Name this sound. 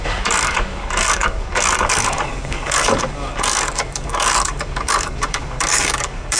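ratchet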